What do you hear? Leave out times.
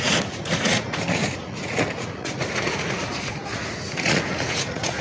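Brown paper sack crinkling and rustling as it is carried and handled, in irregular short crackles.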